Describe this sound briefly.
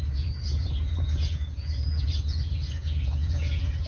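Small birds chirping faintly in short scattered calls over a steady low hum.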